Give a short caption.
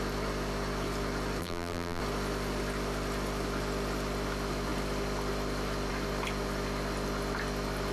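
Steady aquarium filtration noise: a constant mechanical hum with the bubbling and trickling of an air-driven sponge filter, and a few faint ticks here and there.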